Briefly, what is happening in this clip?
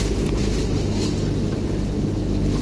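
A steady low hum.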